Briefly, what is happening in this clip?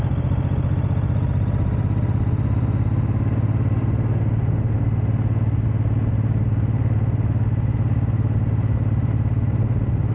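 Suzuki Boulevard M109R's V-twin engine running as the motorcycle is ridden.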